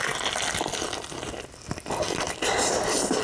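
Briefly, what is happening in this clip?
Close-miked biting and chewing of a crispy fried chicken drumstick: repeated sharp crunches of the battered skin.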